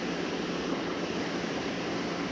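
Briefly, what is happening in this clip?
Steady rush of fast-flowing creek water below a dam, an even unbroken hiss with no change.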